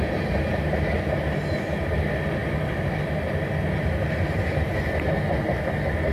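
CSX freight train's tank cars rolling past, a steady rumble of wheels on the rails, with one small click about five seconds in.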